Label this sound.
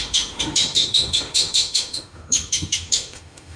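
monkey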